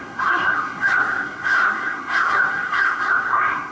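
A flock of birds calling: many short, arched, harsh calls overlapping, several a second.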